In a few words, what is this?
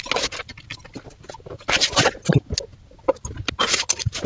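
ratchet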